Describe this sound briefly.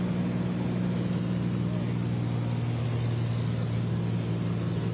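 Light aircraft's engine and propeller droning steadily, heard inside the cabin in cruise flight.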